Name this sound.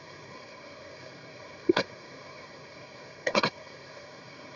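mouse click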